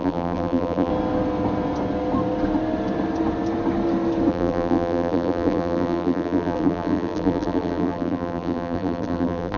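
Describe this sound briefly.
CAT D6 bulldozer running under load while pushing and turning, with a steady engine note and a whine that wavers up and down in pitch.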